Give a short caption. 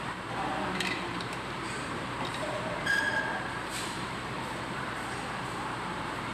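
Steady loud background roar of a restaurant dining room.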